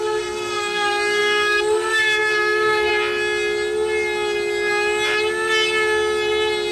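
Router in a router table, with a high, steady whine, shaping the edge of a hardwood end-grain cutting board fed along the fence. The whine wavers slightly a few times and cuts off suddenly at the end.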